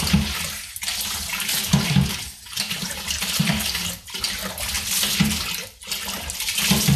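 Water gushing from the side spout of a homemade PVC hand pump and splashing into a bucket of water as the plunger is worked. It comes in surges, one with each stroke, about every second and a half.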